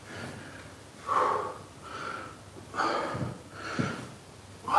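A man breathing hard from exertion, with short, faint breaths about once a second as he does repeated squat-to-stand repetitions.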